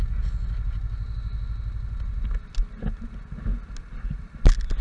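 Go-kart engine running at low speed, a low pulsing rumble that dips twice. The camera is handled and knocked, giving a sharp loud knock near the end.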